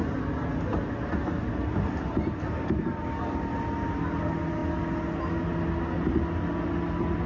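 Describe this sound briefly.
A JR West 201 series electric train running at speed, heard from inside the carriage: a steady rumble of wheels on the rails with a low hum.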